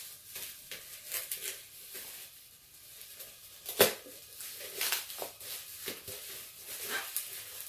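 Paper packaging rustling and crinkling as it is handled and pulled apart to unwrap a boxed vinyl figure, with one sharp, louder crackle about halfway through.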